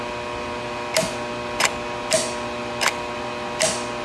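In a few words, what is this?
model train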